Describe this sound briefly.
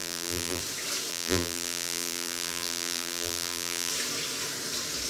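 A few sharp clattering knocks of pots and dishes.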